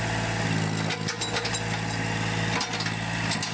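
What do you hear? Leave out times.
Kubota D905 three-cylinder diesel of a small Allmand TLB225 backhoe loader running steadily while the backhoe is worked.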